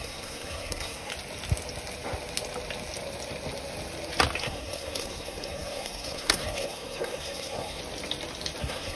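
Breaded pork fillets deep-frying in a pan of hot oil: a steady sizzle with scattered crackles and pops, and a few sharp clicks.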